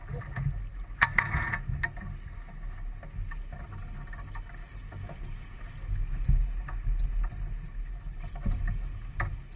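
Wind buffeting the microphone and water rushing along the hull of a sailboat under sail. A short run of sharp clicks comes about a second in, and one more near the end.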